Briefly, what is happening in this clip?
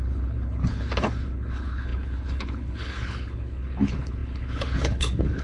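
Knocks and clatter of fishing gear on a fiberglass boat deck as a red snapper is unhooked in a landing net, over a steady low rumble.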